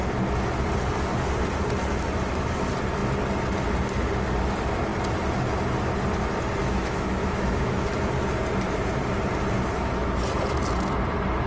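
Steady hiss and hum of fish fillets cooking on foil in a pan, with a few small crackles. About a second before the end comes a brief high clatter, as a glass lid is set on the pan.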